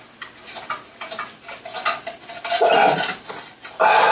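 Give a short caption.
Irregular clinks, knocks and rustling from items being handled and moved about.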